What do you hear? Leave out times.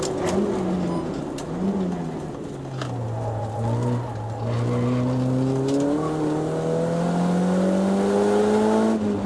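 Renault Clio RS four-cylinder engine heard from inside the cabin, pulling hard on track.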